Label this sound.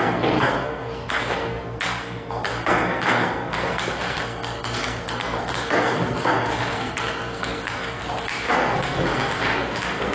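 ping-pong balls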